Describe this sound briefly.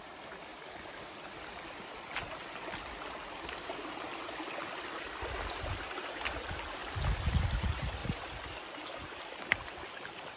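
Shallow mountain stream running and trickling over stones, a steady rushing.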